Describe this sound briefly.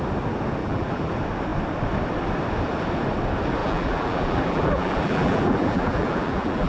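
Steady rushing of whitewater in a creek rapid, an even unbroken roar of water.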